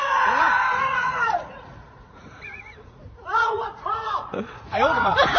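A person's high-pitched, excited voice shrieking and calling out in three bursts: a long held cry at the start, short rising-and-falling calls near the middle and a denser burst near the end.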